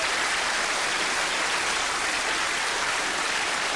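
Large crowd applauding and cheering in a dense, steady din.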